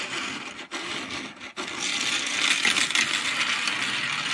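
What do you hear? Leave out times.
Metal marbles rattling and clattering down the tracks of a 3D-printed PLA marble machine while its screw lift is turned by hand at the cap. The rattle is continuous.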